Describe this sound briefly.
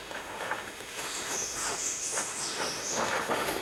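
Irregular footsteps on a dirt floor, with scattered light knocks and rustles.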